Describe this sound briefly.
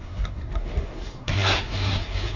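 Utility knife scoring a sheet of drywall.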